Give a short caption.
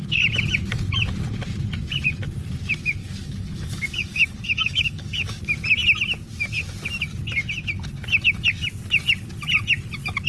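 A brood of week-old Cornish cross broiler chicks peeping continuously, many short high peeps overlapping, over a steady low rumble with a few knocks.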